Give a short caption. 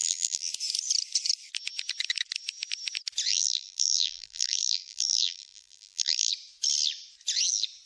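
Swiftlet calls played as a lure to draw swiftlets in to call and roost.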